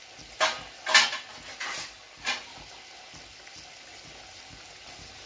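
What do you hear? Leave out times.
Chana dal and urad dal vadas deep-frying in hot oil in a kadai: a steady sizzle of fine crackles.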